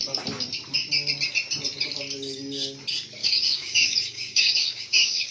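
Dense, unbroken high twittering and chattering of many edible-nest swiftlets in a swiftlet house.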